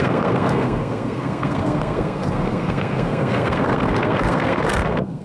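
Rough rushing wind noise buffeting the microphone, with crackles. About four and a half seconds in it cuts off abruptly to a steadier, lower vehicle rumble.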